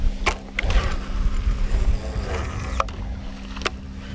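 Fishing rod and baitcasting reel being worked during a cast: a few sharp clicks, over a fluctuating low rumble and a steady low hum.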